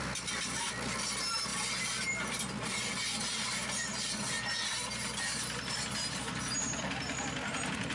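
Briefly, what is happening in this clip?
Komatsu D41PX crawler bulldozer's diesel engine running under load as it pushes dirt and rock.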